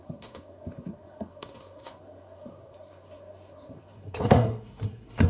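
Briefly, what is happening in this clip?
Bananas being snapped off the bunch by hand, with a run of sharp cracks and clicks from the stems and peels.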